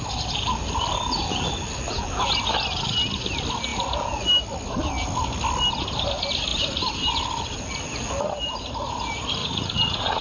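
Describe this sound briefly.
Wild birds chirping in repeated short calls over a steady, high-pitched insect drone, with a low rumble underneath.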